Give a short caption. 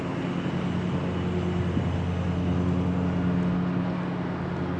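Steady low mechanical hum of a motor or engine running at constant speed, holding several even tones throughout.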